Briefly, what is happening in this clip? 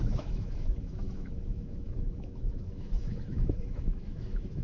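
Wind buffeting the microphone with water noise around a boat on open water: a steady low rumble, with a faint steady hum underneath.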